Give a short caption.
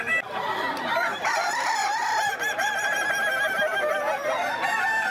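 Several Kukuak Balenggek roosters crowing over one another, their long crows broken into stepped notes that climb and drop in tiers.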